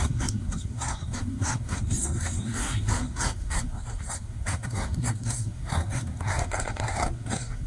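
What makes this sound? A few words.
pencil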